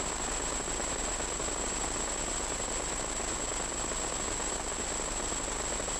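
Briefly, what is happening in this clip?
Steady hiss of static with a constant high-pitched whine, unchanged throughout, from the audio channel of an analog 1.2 GHz FPV video link carrying no live sound.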